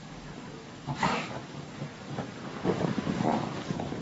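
Brussels Griffon dog making a short sharp sound about a second in, then scrabbling and rustling in a duvet in a quick run of irregular scuffs during the last second or so.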